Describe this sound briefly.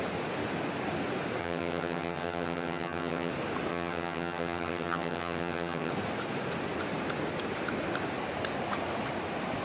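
Rushing river rapids.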